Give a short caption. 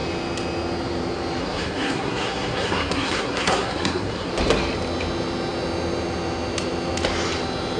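Boston Dynamics SpotMini quadruped robots' electric joint motors whining steadily, with scattered taps and clicks as their feet step on the hard floor and the arm works the door.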